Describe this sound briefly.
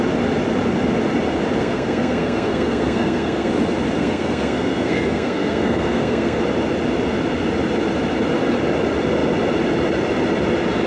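Freight train hauled by two class 186 electric locomotives approaching and passing.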